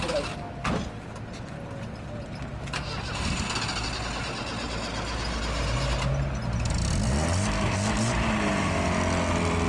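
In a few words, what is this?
car engine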